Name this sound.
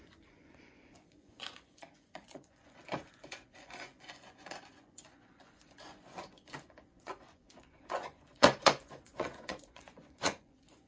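cordless drill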